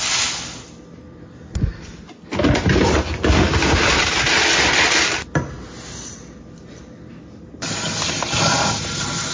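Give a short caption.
Kitchen faucet running into a stainless steel sink while dishes are washed and rinsed.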